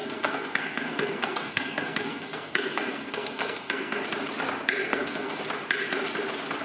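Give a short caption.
Hands striking the wooden arms and trunk of a Wing Chun wooden dummy (mook jong): sharp wooden knocks.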